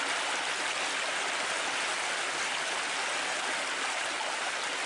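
Steady rushing sound of flowing water, slowly getting quieter.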